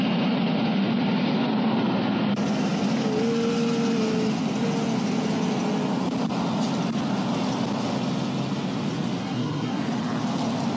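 Steady low drone of idling vehicle engines and highway traffic, with a brief steady tone about three and a half seconds in.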